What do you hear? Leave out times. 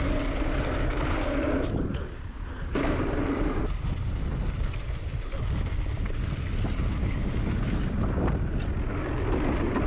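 Wind buffeting the camera microphone and an Evil Insurgent mountain bike's tyres rolling over a dirt trail on a fast downhill run.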